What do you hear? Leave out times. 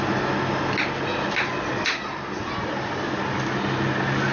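A steady low mechanical hum, like a kitchen fan running, with a few sharp taps of a knife on a wooden chopping board.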